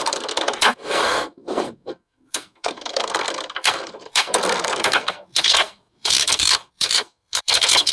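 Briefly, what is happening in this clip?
Small magnetic balls clicking and rattling as fingers snap rows onto a sheet of magnet balls and press and rub across its surface. Sharp clicks alternate with short stretches of rattle, which cut off abruptly several times.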